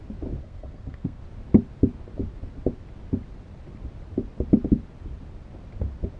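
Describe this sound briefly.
Irregular muffled knocks and taps heard underwater through a GoPro's housing inside a pinfish trap. Some come singly and some in quick clusters.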